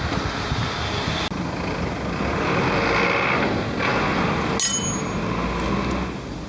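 T-handle socket wrench doing the final tightening of a Honda Super Cub 110's oil drain plug: scraping and rustling as it turns. About four and a half seconds in comes one sharp metal clink with a short ring.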